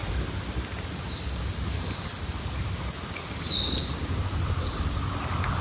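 Sunbird giving a series of short, high-pitched chirps in quick runs of two to four notes, with brief pauses between the runs.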